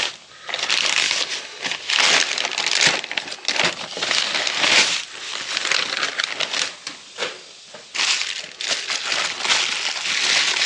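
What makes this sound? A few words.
plastic packaging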